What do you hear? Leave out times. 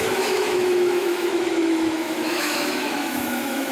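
Tobu 10030 series electric train running in and passing close while slowing for a station stop. Its traction motor whine falls steadily in pitch, and the wheels clack over rail joints.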